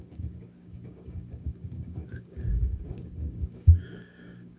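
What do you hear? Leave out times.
Hands handling a plastic G.I. Joe Classified action figure and its accessories: small clicks and scratches of plastic parts, with several low thumps against the table.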